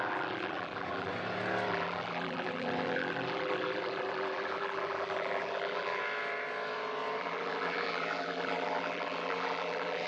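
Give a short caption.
Racing boats' inboard engines running flat out.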